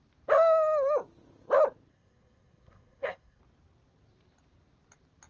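Dog-like vocal sounds: one loud call held for under a second, then two short calls, followed near the end by a few light clicks of the tin toys being handled.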